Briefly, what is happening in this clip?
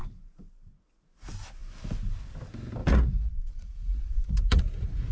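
Knocks, thuds and rustling of a person moving about inside a pickup truck bed under a topper and shutting its rear.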